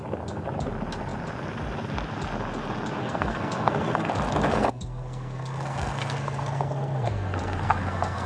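Skoda Kodiaq RS tyres crunching over a gravel track, with stones popping and clicking, growing louder as the SUV comes close. After an abrupt cut about four and a half seconds in, the steady low hum of its 2.0 TSI petrol engine joins the gravel noise and drops to a lower pitch a couple of seconds later.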